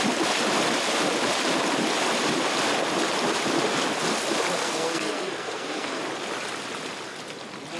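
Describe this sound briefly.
Several swimmers sprinting freestyle close by, their arms and kicks splashing steadily in the water.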